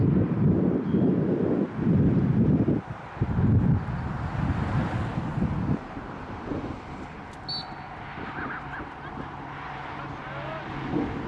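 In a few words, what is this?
wind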